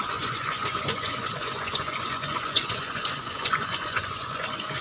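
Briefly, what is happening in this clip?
Thin slices of beef meatball deep-frying in hot oil in a wok, just put in: a steady sizzle with scattered crackles and pops.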